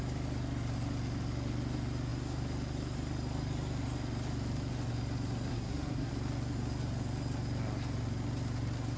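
An ATV engine runs at a steady low throttle while the machine rolls slowly along a rutted gravel road, making an even drone with no change in pitch.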